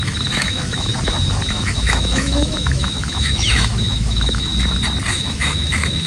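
Two rabbits nibbling and chewing apple flesh: faint, quick, irregular crunching clicks. A steady, high, pulsing tone runs underneath.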